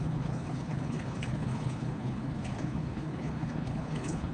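Wire shopping cart rolling across a concrete store floor: a steady low rumble from the wheels, with a few faint rattles and ticks from the basket, over a steady low hum.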